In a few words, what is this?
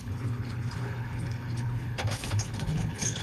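coin pusher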